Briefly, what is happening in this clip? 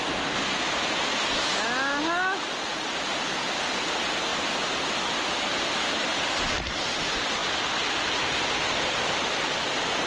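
Waterfall running at high flow: a steady, dense rush of water pouring over the falls.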